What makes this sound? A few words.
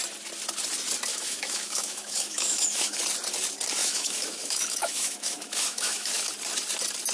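hand work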